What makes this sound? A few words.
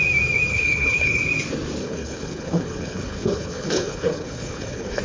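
whistle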